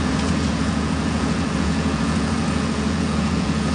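Steady low hum and hiss with no distinct sound events: the background noise of an old film soundtrack between lines of dialogue.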